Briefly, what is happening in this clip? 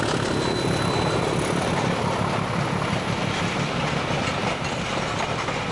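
Diesel locomotive hauling a passenger train up a steep 1:40 grade, its engine working hard under load as it passes.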